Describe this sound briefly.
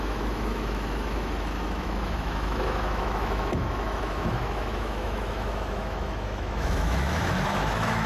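Mercedes Actros 2545's 12.8-litre straight-six diesel idling, a steady low rumble.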